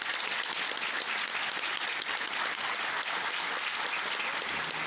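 Audience applauding: a dense, steady clatter of many hands clapping. A low held note comes in faintly near the end.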